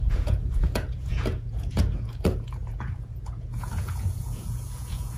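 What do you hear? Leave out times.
German shorthaired pointer chewing an air-dried whole pig foot.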